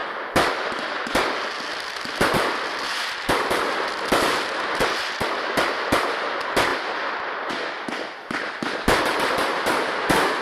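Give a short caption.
Fireworks going off in quick succession.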